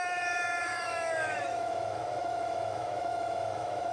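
A man's long, high-pitched call held on one note into a handheld microphone. About halfway through the upper part of the note drops away while the main pitch carries on, over a low steady hum.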